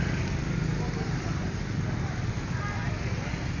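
Motor scooter engine idling close by, a steady low hum under general street noise.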